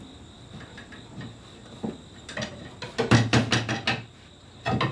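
A hammer tapping on the wooden crest rail of a Windsor chair, driving it down onto the spindle tops: a quick run of light taps about halfway through, then two more near the end.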